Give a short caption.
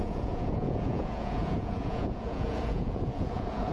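Hydraulic power pack running: a steady, loud machinery drone with a constant mid-pitched whine.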